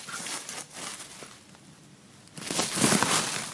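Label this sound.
packing wrap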